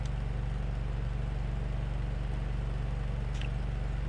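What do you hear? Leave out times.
An engine idling steadily.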